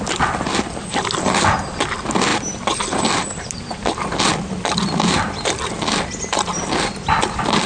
Lombron, France - Donkey eating
In my huge 'animals eating' collection, this is here the turn of Ziggy, the donkey, eating carrots. Not easy to record, as Ziggy breathes also using the mouth, it's quite different from the horse. For sure, it's yet another disgusting record of an umpteenth victim animal undergoing the placement of two microphones nearly inside the mouth !